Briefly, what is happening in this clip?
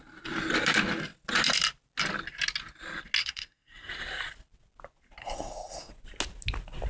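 Plastic toys being handled and moved about: repeated clicking, clattering and scraping, with a small metal keyring jingling and a few dull thumps.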